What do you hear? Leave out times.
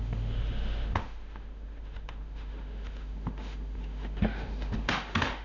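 Plastic snap-fit clips of an HP 15-DA laptop's case releasing as the chassis is prised apart by hand.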